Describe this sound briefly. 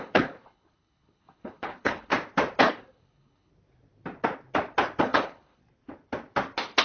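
Wooden boards set down and shifted on a workbench.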